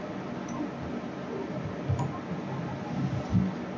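A few faint computer mouse and keyboard clicks against near silence, with a soft low thump about three and a half seconds in.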